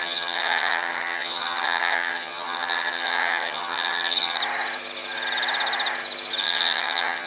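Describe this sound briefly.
Night-time chorus of frogs and insects.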